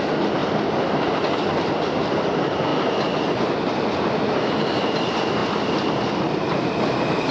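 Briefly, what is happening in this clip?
R160B subway cars on an elevated line: wheels clattering over the rail joints.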